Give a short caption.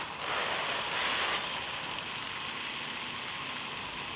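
Garden hose spray nozzle spraying water onto leafy plants.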